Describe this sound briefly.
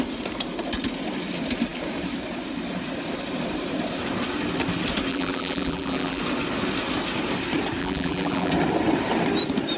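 3½-inch gauge live-steam model locomotive 'Charles' running under steam with the riding driver's car, a steady rumble of the moving train with sharp clicks scattered through.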